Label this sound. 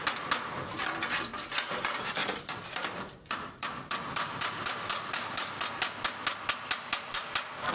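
hammer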